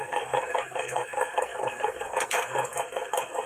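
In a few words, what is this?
machine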